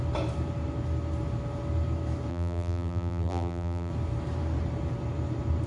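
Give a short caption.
Floor-standing air conditioner running: a steady low hum with a steady higher tone over it, and a few faint clicks.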